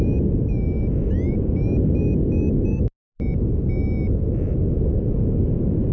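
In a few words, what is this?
variometer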